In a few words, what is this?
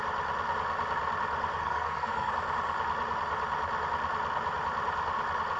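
vehicle engine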